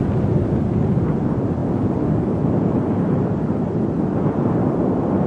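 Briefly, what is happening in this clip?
An oil well fire burning, a steady deep rush of noise with no breaks.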